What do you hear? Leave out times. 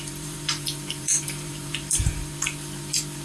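Someone licking chocolate off his fingers: faint, irregular little mouth clicks and smacks over a steady low room hum.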